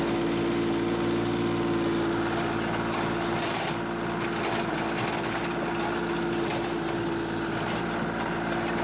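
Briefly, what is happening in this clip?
Kioti compact tractor's diesel engine running steadily under load while driving a Terra-Force three-point rotary tiller through rocky clay soil, with scattered short knocks throughout.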